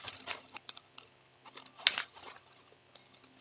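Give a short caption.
Paper cover sheet being peeled back off the glued surface of a diamond painting canvas, crinkling and crackling.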